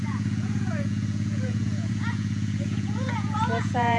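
Small ATV (quad bike) engine idling steadily at an even pitch, with no revving.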